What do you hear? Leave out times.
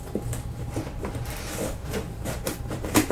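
Scissors cutting along the packing tape of a cardboard shipping box: faint scattered scraping and snipping.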